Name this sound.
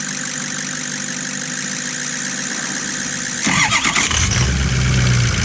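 truck engine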